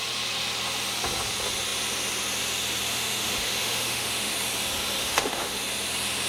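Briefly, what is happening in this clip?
Table saw with a thin-kerf blade running freely at speed, a steady motor hum and whirr, not yet cutting. A few light knocks come through at intervals.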